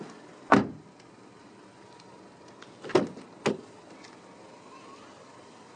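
A car door shutting with a solid slam about half a second in, then two lighter door clunks about half a second apart.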